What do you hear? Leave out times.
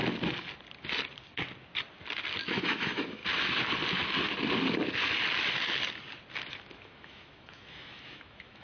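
Plastic bag and paper packets crinkling and rustling as they are handled, with small clicks and taps.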